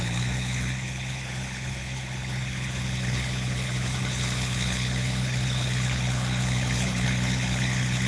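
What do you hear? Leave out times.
Subcompact tractor engine running steadily while it drives a rear-mounted 52-inch chain-drive rototiller through loose soil, growing gradually louder.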